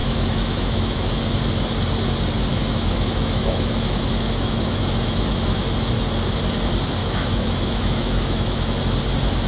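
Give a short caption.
Steady rushing and humming of a distillery's running column still and its equipment.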